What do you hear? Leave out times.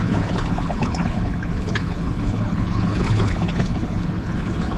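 A small boat's engine idling with a steady low hum, with water lapping around the hull.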